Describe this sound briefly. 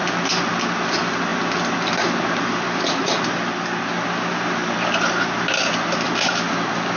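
Surf clam shells clacking against a metal tray and a knife clicking and scraping on a clam's shell as it is pried open.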